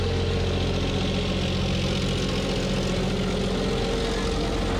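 Kenya Railways CDD-class diesel locomotive's engine running in a steady low drone as it rolls slowly through floodwater, with water sloshing around its wheels.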